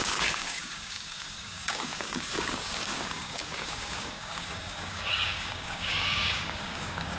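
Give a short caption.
Handling sounds of lure fishing from a plastic kayak: a fishing reel being wound in, with scattered light clicks and knocks and a few duller thumps on the hull.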